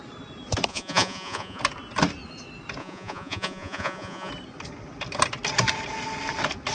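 HP Officejet all-in-one inkjet printer printing a page: its mechanism clicks and clacks over and over, while a thin motor whine slowly falls in pitch over the first few seconds, and a short steady hum comes in near the end.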